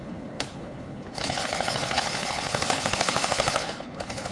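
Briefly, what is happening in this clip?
Airsoft gun firing.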